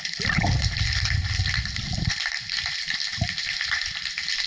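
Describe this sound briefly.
Underwater ambience picked up through a camera housing.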